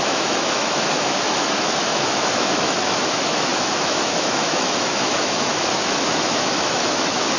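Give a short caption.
The Vydra, a mountain river, rushing steadily in an even wash of water noise.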